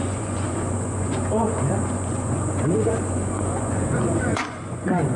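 Steady high-pitched buzz of insects, with faint voices now and then and a single sharp click about four and a half seconds in.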